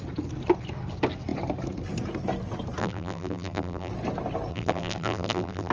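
Goat kids suckling at a stand of plastic feeding bottles: scattered sharp clicks and knocks, several of them over a few seconds, over a steady low rumble.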